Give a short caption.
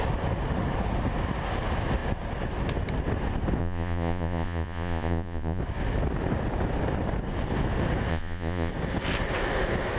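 Heavy wind rush buffeting a rider-worn camera's microphone at downhill longboard speed, steady and loud throughout, with the rolling roar of skateboard wheels on asphalt beneath it.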